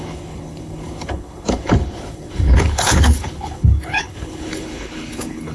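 A few low thumps as a rusty steel shed door is pulled open, then a cat gives one short, rising meow about four seconds in.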